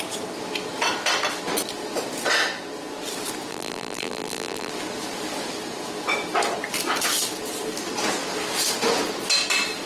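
Ceramic bowls, dishes and chopsticks knocking and clinking on a table during a meal: a dozen or so scattered short clinks and knocks over a steady low room hum.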